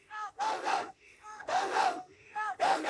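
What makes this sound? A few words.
crowd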